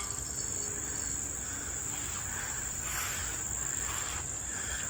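Steady high-pitched buzzing of insects over a low rumble.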